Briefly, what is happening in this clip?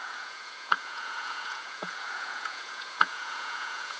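Small waves lapping and sloshing at the water surface beside a swamped boat.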